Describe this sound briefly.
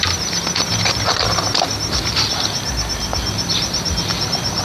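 Steady, high, rapidly pulsing insect trill like a cricket's.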